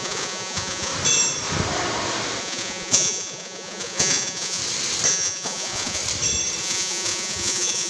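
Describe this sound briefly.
Metal being struck with a hammer.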